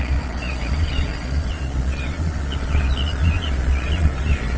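Small birds chirping over and over with short, high chirps, over an uneven low rumble and a steady high-pitched whine.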